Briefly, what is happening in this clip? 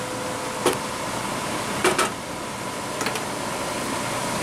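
A stir fry of vegetables and shrimp simmering in sauce in a skillet, with a steady hiss.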